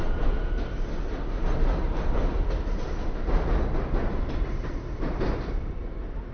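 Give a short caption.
R179 subway train pulling out of the station and accelerating past.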